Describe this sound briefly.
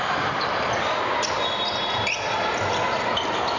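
Volleyballs being struck and bouncing on a hardwood gym floor: many short sharp knocks over a steady echoing din of a large gym hall with several matches going, with a few brief high squeaks.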